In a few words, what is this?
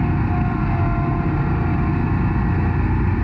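lawn mower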